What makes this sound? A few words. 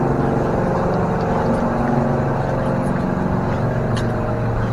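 machine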